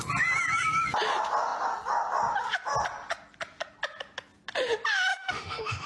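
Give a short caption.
People laughing in repeated bursts.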